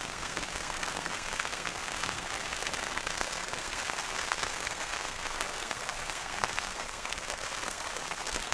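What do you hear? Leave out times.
Heavy rain falling steadily: a dense, even wash of many small drops striking surfaces.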